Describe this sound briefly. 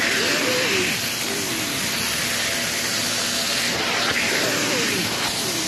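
Hot-water extraction hand tool spraying and vacuuming across fabric: a loud, steady rushing hiss of spray and suction. Over it.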